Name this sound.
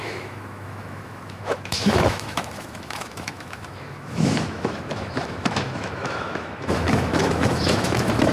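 gunfire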